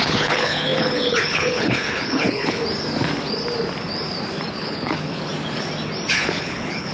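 A small bird repeating a short high chirp about twice a second, over footsteps on stone paving.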